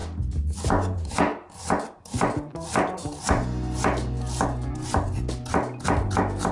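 Chef's knife thin-slicing a red onion on a wooden cutting board: a steady run of sharp knife strokes through the onion onto the board, about two a second.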